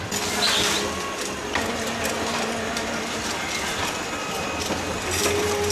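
Busy food-stall ambience: background chatter of voices, a faint steady hum, and scattered light clicks of metal scoops against serving trays.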